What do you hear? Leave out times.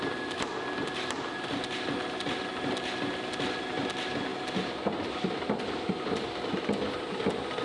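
Beaudry No. 11 Champion mechanical power hammer running: a steady whine from the drive under the ram's clattering up-and-down strokes.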